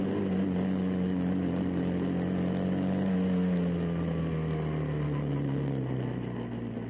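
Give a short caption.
Single-cylinder Briggs & Stratton Animal engine of a quarter midget race car running hard on the track, heard onboard.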